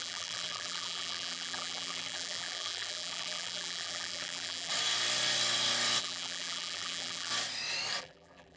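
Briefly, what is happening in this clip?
Two short sprays of cutting lubricant.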